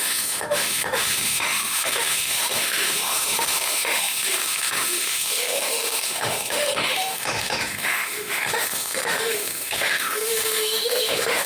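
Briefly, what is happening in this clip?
Fried rice sizzling in a frying pan while a metal spoon stirs and scrapes through it.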